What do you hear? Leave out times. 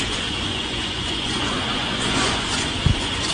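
Handling noise from a plastic inkjet print head and its flat ribbon cables being turned over in the hands.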